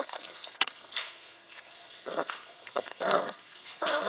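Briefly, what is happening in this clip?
Six-week-old basset hound puppies giving a string of short calls, about ten of them with brief gaps between.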